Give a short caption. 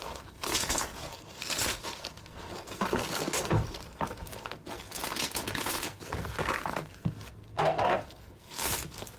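Hands stretching and kneading thick slime, making dense, continuous crackling and crinkling.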